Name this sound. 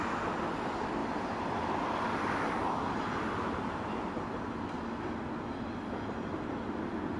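road traffic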